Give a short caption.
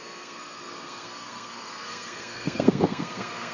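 York central air-conditioner outdoor condenser unit running.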